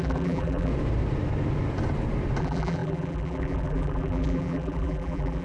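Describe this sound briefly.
Mercedes-Benz O405GN² articulated bus's engine running as the bus drives.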